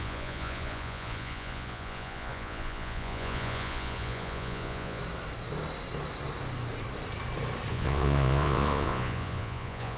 東興市場, Taichung City - Walking through the market
Walking through the market, Traffic sound, motorcycle
22 March 2017, 10:44